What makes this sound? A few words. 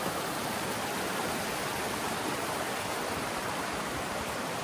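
river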